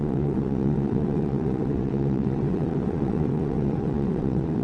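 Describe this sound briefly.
Steady cabin noise inside an MD-88 airliner on approach: airflow and its rear-mounted Pratt & Whitney JT8D turbofans running, a low, even rumble with a faint steady whine.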